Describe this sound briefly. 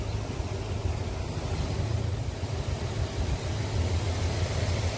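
Tractor engine running steadily to tip a loaded trolley.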